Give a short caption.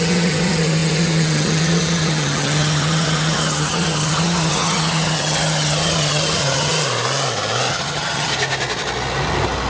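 Turbocharged hot farm class diesel tractor pulling a weight-transfer sled at full power.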